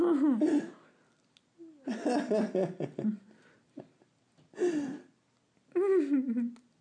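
A woman making wordless, silly vocal noises with her mouth in four short bursts of bending pitch, the last one a falling glide.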